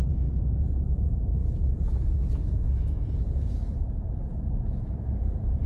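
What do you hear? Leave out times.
Steady low rumble of a vehicle driving, its engine and tyre noise heard from inside the cabin.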